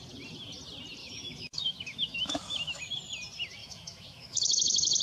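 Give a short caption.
Western Bonelli's warbler singing.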